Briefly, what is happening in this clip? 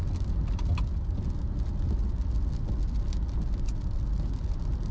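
Steady low road and tyre rumble of a car at highway speed on wet pavement, heard from inside the cabin, with faint scattered ticks of rain hitting the windshield.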